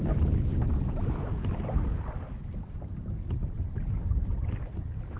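Wind buffeting the microphone in a steady low rumble, with choppy water splashing against a kayak and a few faint ticks.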